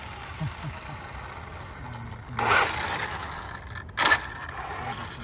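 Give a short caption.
Electric Arrma Limitless RC car driving on asphalt.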